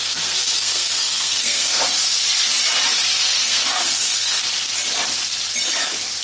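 Soaked soya chunks sizzling in hot oil in a kadai, stirred and tossed with a metal spatula that scrapes the pan about once a second.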